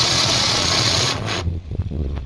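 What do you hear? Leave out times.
Pickup truck engine idling steadily under the open hood.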